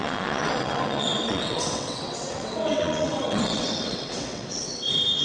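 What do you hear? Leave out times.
Indoor basketball game sounds in a large, echoing sports hall: players' voices and a basketball bouncing on the floor.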